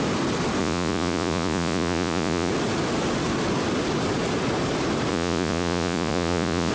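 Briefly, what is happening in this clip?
River rapids rushing steadily over rock slabs: a loud, even sound of white water.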